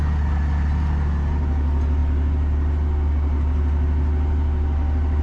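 Tractor engine running steadily under load while pulling a plough, heard from inside the cab as an even, unchanging low drone.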